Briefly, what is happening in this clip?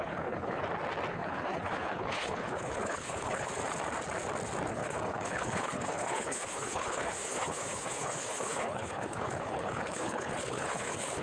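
Steady rush of wind buffeting a phone microphone on a moving motorcycle, mixed with the running of the motorcycles in a group ride.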